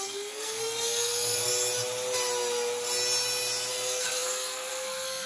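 Handheld trim router running at speed and cutting a shallow pass into a wooden board with a small bit that the owner says is dull. A steady high whine that rises slightly in pitch in the first second or so, then holds, over the hiss of the bit cutting wood.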